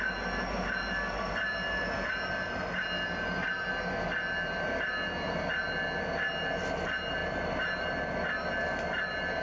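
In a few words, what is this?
locomotive bell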